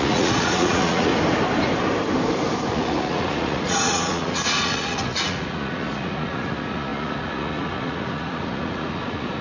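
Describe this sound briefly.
Fukui Railway Mo 800 series electric tram approaching along the street track, growing louder as it passes close and pulls up at the platform. A thin, steady high whine runs through its loudest stretch.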